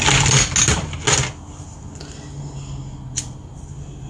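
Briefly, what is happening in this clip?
Clear plastic stamp case and acrylic stamp block handled on a desk.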